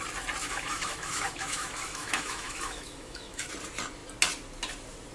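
Metal spoon stirring thick tomato-onion gravy in a steel pan, a faint wet scraping with a few light clicks of the spoon against the pan.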